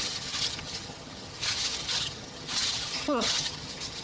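Blue-and-gold macaw rubbing against and thumping a blanket in male mating motions: a few irregular scuffing rustles of feathers and cloth. Near the end a person gives a short 'ugh'.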